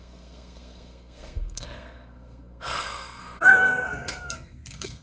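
Close-up eating sounds: a sharp rushing breath about two and a half seconds in, then a short pitched gasp that bends downward, the loudest moment, followed by a few sharp clicks of crab shell and mouth noises. The gasping fits eating very spicy seafood-boil sauce.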